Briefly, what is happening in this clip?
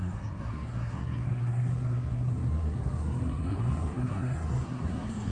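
Street traffic: cars running on the road, a steady low engine hum.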